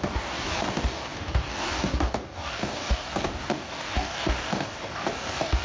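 Aerial fireworks bursting close overhead: a rapid, irregular string of loud bangs, several a second, over a continuous hiss.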